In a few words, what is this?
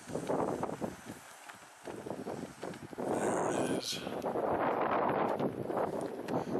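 wind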